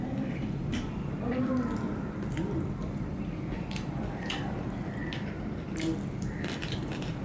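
Fingers squishing and mixing rice and fried fish on a stainless steel plate, with scattered sharp clicks and taps. Near the end come wet mouth sounds as a handful is eaten.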